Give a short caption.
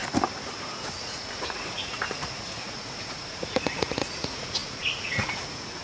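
Forest ambience: a steady high-pitched drone of insects, with scattered light clicks and crunches of footsteps on a gravel trail.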